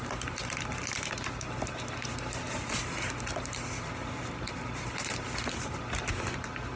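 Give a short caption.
Mylar foil balloon crinkling and crackling as it is handled and squeezed.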